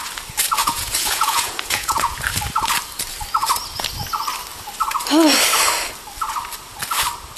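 A short animal call repeating steadily about twice a second, with scattered crunches of footsteps on dry leaf litter and a brief vocal sound about five and a half seconds in.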